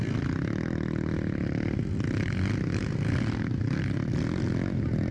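Motorcycle engine running, its pitch rising and falling as the throttle is worked.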